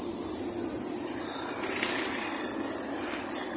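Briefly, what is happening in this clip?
Bus running, heard from on board: a steady engine drone with a constant high hiss over it.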